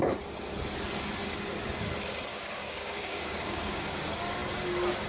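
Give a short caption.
Kia K3's engine idling steadily with the hood open.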